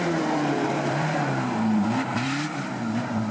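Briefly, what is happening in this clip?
Engine of a tube-frame 4x4 off-road trial special revving up and down over and over as it works over loose rock. The pitch rises and falls several times, with gravel noise from the spinning tyres underneath.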